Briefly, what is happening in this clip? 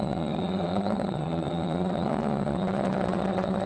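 DJI F550 hexacopter's six electric motors and propellers running with a loud, steady buzz, heard right on the airframe. The pitch drifts up and down as the flight controller varies motor speed in flight.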